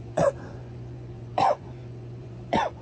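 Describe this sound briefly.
A man coughing from cannabis joint smoke.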